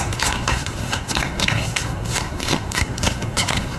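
A tarot deck being shuffled by hand: a quick run of soft card clicks and flicks, densest in the first second and thinning out afterwards.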